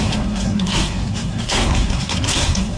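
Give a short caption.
Machete hacking at bamboo stems in a thicket.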